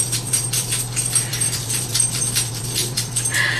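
A pet dog moving about: a quick, irregular run of light clicks over a steady low hum, with a brief higher-pitched sound near the end.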